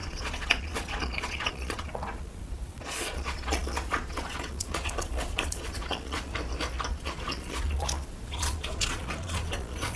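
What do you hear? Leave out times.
A person chewing food close to the microphone.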